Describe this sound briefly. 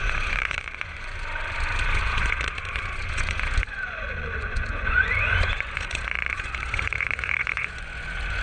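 Traxxas RC car's motor and drivetrain whining, rising and falling in pitch as the car speeds up and slows, over rumbling wind and road noise.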